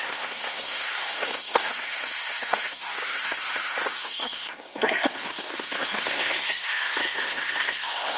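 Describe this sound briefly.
Electric jigsaw cutting a curved line through a pine board.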